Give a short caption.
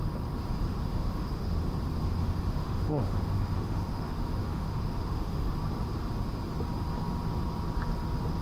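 Steady night-time outdoor background: a faint, continuous insect drone over a low rumble.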